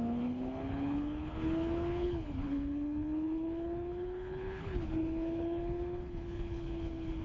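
Yamaha R6 inline-four with a Yoshimura exhaust accelerating through the gears: the engine note climbs, drops with an upshift about two seconds in, climbs again, drops with a second upshift about four and a half seconds in, then holds nearly steady.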